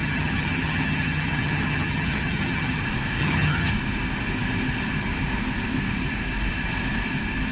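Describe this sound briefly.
Steady rolling rumble of a passenger coach running along the track, heard from inside the last carriage, with a faint steady high whine over it.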